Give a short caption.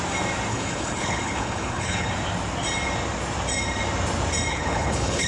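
Amtrak GE Genesis diesel locomotive and its train rolling into the station alongside the platform, a steady loud rumble of engine and wheels.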